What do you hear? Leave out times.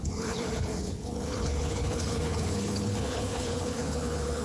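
A bee buzzing in flight: a steady hum.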